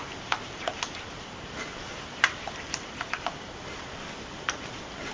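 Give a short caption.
Silicone spatula stirring and scraping thick chestnut paste around a nonstick frying pan: faint, scattered soft clicks and squelches.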